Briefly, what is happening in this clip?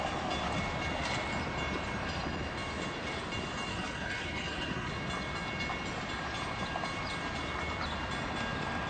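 Wisconsin and Southern freight train's cars rolling steadily through a grade crossing, wheels running on the rails.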